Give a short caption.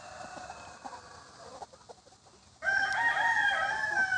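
Roosters crowing among clucking chickens.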